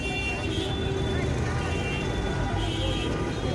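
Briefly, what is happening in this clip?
Busy street ambience: a crowd of voices talking over traffic, with vehicle horns tooting now and then.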